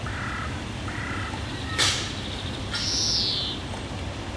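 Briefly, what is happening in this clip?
Birds calling: two long calls that fall in pitch and several shorter, lower notes between them.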